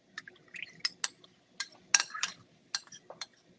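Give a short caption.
A spoon clinking and scraping against a plate in a quick, irregular run of sharp clinks, as the last of the tomato paste is washed off the plate with a little water.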